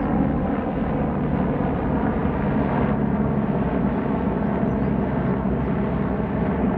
Soundscapes > Urban
Splott - Helicopter Flyby Birds Rumbles - Splott Beach
wales, splott, fieldrecording